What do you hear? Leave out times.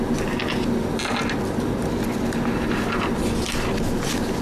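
Origami paper being folded and creased by hand on a tabletop: scattered soft rustles and crisp crease clicks.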